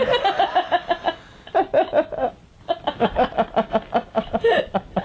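A girl, a boy and a man laughing hard together in quick rhythmic bursts, with a short break about two and a half seconds in.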